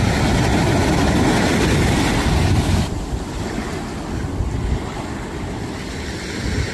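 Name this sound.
ocean waves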